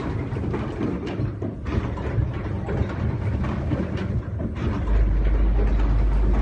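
Automatic plug-insert crimping machine running, a steady mechanical clatter with faint irregular clicks. About two-thirds of the way through, a loud low rumble comes in and stays.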